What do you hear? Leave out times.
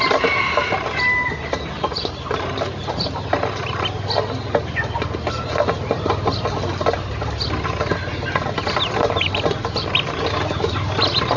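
A brood of ducklings peeping constantly in short high calls, with many sharp little clicks as their bills tap the stainless steel bowl while they peck up feed.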